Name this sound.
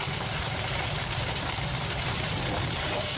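stir-frying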